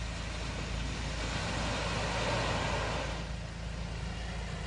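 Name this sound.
SUV engine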